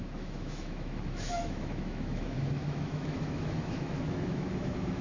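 Roll-off trash truck's diesel engine running, with two short hisses of air in the first two seconds; about halfway through the engine note comes up and rises in pitch as it revs.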